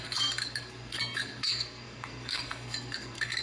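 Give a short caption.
Steel brake pads and their spring clips clicking and clinking against a brake caliper as new pads are pushed into place, the pad clips going into the caliper pistons.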